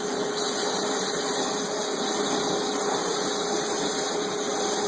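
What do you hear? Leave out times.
Waterjet cutting machine running: a steady, loud hiss from the high-pressure jet with a faint steady hum under it, unbroken throughout.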